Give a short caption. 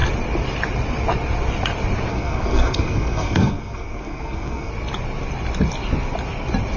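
A person eating with bare hands: chewing.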